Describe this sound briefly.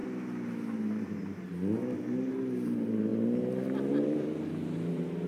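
DAF XF 105 truck's six-cylinder diesel engine revving up and easing off several times, its pitch rising and falling with each surge.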